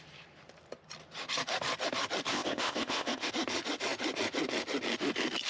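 Small hand saw cutting through a branch in quick, even back-and-forth strokes. The sawing starts about one and a half seconds in and stops just before the end.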